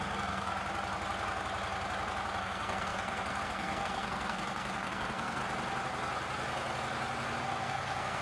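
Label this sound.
motorcycle engine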